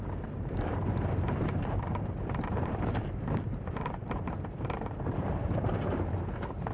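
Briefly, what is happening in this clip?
2006 Holden Barina's four-cylinder engine revving up and down as it is driven hard through a khanacross course, heard from inside the cabin. Loose dirt and stones rumble and rattle under the car throughout.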